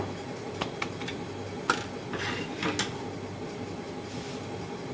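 Kitchen utensil sounds while rotis are made on a tawa: a handful of sharp clicks and knocks from the rolling pin and tawa as a rolled roti is handled and laid down, over a steady low hum.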